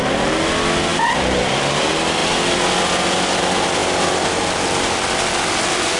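1969 Shelby GT500's big-block V8 revving up hard at the start and then held at high revs while the rear tyres spin in a burnout, with a steady hiss of spinning, smoking tyres.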